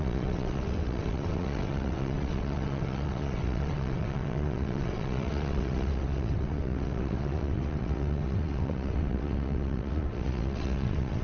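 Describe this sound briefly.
Honda Click scooter's single-cylinder engine running steadily under way, heard from on board.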